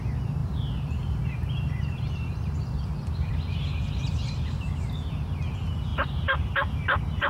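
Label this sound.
wild turkey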